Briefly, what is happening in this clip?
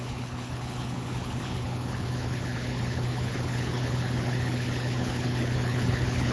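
Outboard motor running steadily with the boat under way at speed, a low even hum over the rush of water from the hull and wake. It grows gradually louder.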